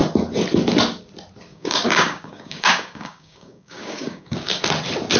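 Cardboard shipping box being opened by hand: irregular crinkling, crushing and tearing of cardboard and packing, with two louder rips about two and two and a half seconds in.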